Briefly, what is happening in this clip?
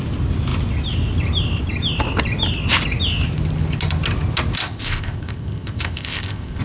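Metal clicks and clinks of a socket wrench turning the oil drain plug back into a McLane lawn edger's engine, tightening it after the oil has been drained.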